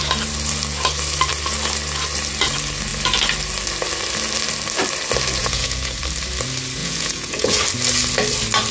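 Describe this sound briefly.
Onions and ginger-garlic paste sizzling in hot oil in a stainless steel pressure cooker, a wooden spatula stirring and scraping the pot in short clicks.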